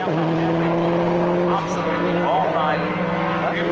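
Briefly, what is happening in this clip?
Hillclimb race car engines at full throttle.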